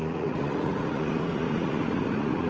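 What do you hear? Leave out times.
Backhoe loader's diesel engine running steadily.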